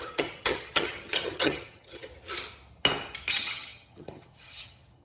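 Hammer tapping the end of a long steel screwdriver used as a drift to drive a motorbike's swing arm pivot bolt out: sharp metal strikes about three a second that grow fainter. About three seconds in comes a louder ringing metal clink, followed by a few lighter clinks.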